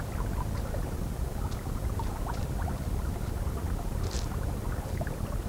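Muffled underwater stream sound: a steady low rumble of moving water with scattered small clicks and ticks, and a brief hiss about four seconds in.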